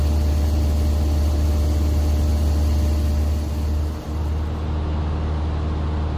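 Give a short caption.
Piston engine and propeller of a single-engine light aircraft droning steadily, heard from inside the cabin.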